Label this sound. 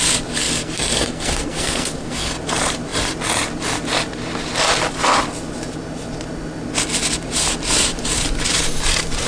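bread knife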